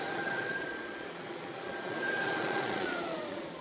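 Blower-fed tube burner running loud: a steady fan whine over a dense rush of air. About three seconds in, the whine falls in pitch as the blower is slowed down.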